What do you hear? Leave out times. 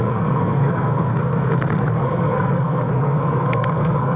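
Steady wind rush and road noise on a bicycle-mounted action camera's microphone, riding at about 35–40 km/h, with a few faint clicks.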